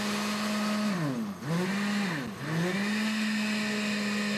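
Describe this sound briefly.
Oster countertop blender running on its liquefy setting, puréeing a green mix of greens and water.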